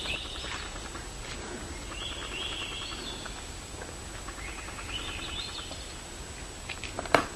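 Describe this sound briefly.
Forest songbirds singing.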